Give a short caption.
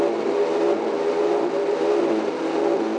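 Saw-Ray magnetic saw running steadily, its motor giving a steady whine as the circular blade is fed forward to cut a welded-on steel lug off flush with the plate.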